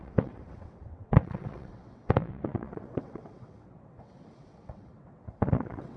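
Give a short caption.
Aerial fireworks shells bursting in a string of sharp bangs.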